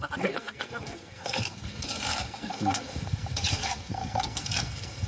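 A metal ladle stirring and scraping diced coconut in a nonstick wok, with irregular clacks and scrapes against the pan, over frying.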